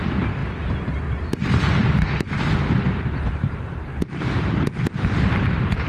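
Aerial fireworks going off: a string of sharp bangs, a second or so apart, over a continuous low rumble of booms.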